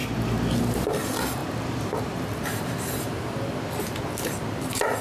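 Chef's knife cutting a chicken breast off the bone on a wooden chopping board: a few scattered sharp knocks of the blade meeting the board, the loudest near the end.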